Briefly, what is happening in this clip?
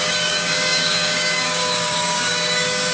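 Handheld rotary tool spinning as the spindle of a small CNC mill, its bit engraving into a wooden board: a steady high whine over a hiss of cutting, the pitch shifting slightly up and down as the cut load changes.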